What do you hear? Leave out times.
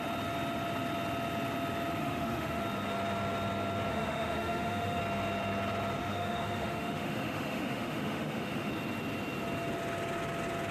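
UH-1Y Venom helicopter in flight, heard from inside the cabin: a steady high whine of the turbines and transmission over a constant rushing noise.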